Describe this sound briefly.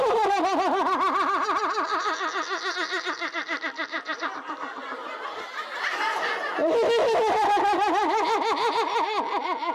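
A group of people laughing loudly together in a laughter-yoga exercise.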